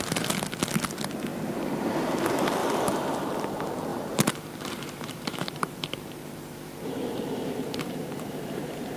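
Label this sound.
breathing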